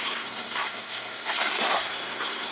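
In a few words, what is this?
water splashing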